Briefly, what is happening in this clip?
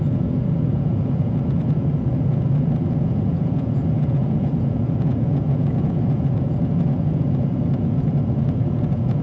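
Steady low cabin rumble of a Boeing 777-300ER in cruise, heard from a window seat over the wing: engine and airflow noise from its GE90 turbofans and slipstream, unchanging throughout.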